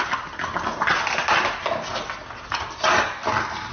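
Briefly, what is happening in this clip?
Pug dogs digging and pawing at a quilt and a wooden floor, with dog noises, scratching and scuffing in irregular bursts.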